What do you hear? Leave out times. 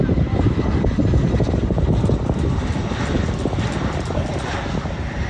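Jet noise from the A-10C Thunderbolt II's twin TF34 turbofan engines: a low rumble throughout.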